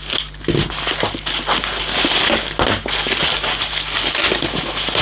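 Packaging crinkling and rustling as a small wrapped parcel is handled and opened, with scattered sharp clicks and knocks, the loudest about two and a half seconds in.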